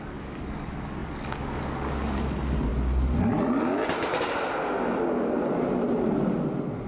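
Audi RS6 Avant C7's twin-turbo V8 through an Akrapovic exhaust, rumbling at low revs, then accelerating hard: the revs climb about three seconds in, a short burst of crackles comes around four seconds, and the revs fall away again. The acceleration echoes off the concrete walls of an underpass.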